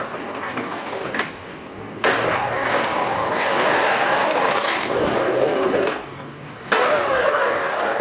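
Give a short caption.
Skateboard wheels rolling on concrete, with the clatter of the board during tricks, over several clips. The sound breaks off and starts again abruptly several times.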